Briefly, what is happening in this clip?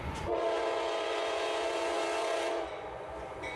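Locomotive air horn sounding a series of blasts, a chord of several notes at once.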